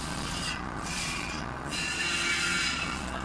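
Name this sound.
moulding sand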